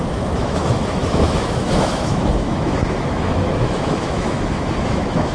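Small sea waves washing and splashing over a low concrete ledge at the water's edge, with wind rumbling on the microphone. A single sharp tap about three seconds in.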